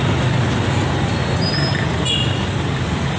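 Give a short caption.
Steady road traffic noise with a low rumble, broken by a few sharp knocks and brief high squeaks.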